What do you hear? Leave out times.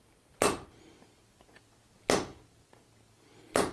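Hand hammer striking a small rounded punch into a red-hot 4140 steel die block on the anvil, sinking little dimples.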